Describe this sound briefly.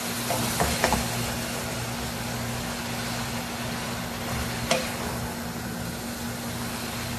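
Two wooden spatulas tossing and stirring rice noodles in a metal pot, knocking and scraping against the pot now and then.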